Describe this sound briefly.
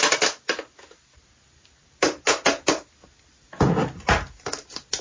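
Slime being worked by hand.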